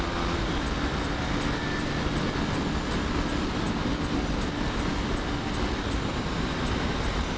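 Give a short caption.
Heavy wind noise on the camera microphone from riding a KTM Duke motorcycle at highway speed, with the bike's engine running steadily underneath.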